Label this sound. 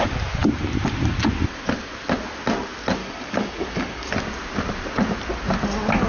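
knife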